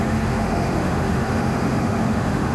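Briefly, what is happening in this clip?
Kohler 80ROZS generator's water-cooled Deutz diesel running steadily at its governed 1500 rpm, a constant drone with a steady hum.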